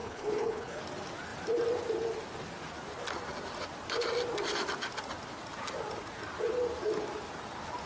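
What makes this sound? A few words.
cloth rubbing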